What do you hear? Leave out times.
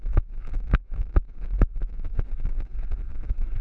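Mountain bike rolling fast downhill over loose gravel: steady wind rumble on the helmet-mounted microphone, with frequent irregular clatter and knocks from the tyres on stones and the bike rattling.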